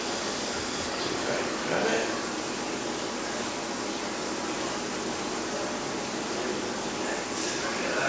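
Steady rush of running water in a garden koi pond, with two faint murmurs of a man's voice, about two and eight seconds in.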